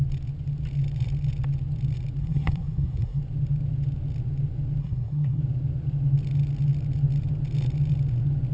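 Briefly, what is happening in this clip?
Inside a car's cabin.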